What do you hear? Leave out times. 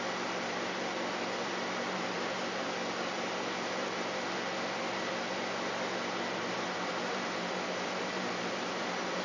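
Steady hiss with a faint low electrical hum and a thin high tone, unchanging throughout, with no ticking.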